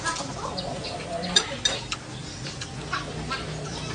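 Chickens clucking, with a few sharp clicks over it, the loudest about one and a half seconds in.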